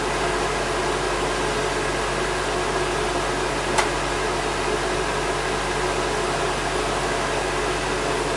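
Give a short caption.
Wall-mounted electric hand dryer blowing hot air steadily, with a bird skin held in its airflow to dry the feathers.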